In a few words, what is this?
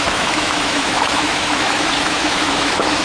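creek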